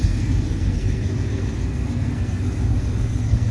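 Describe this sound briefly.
Engines of classic cars and pickups rolling slowly past one after another, a steady low rumble.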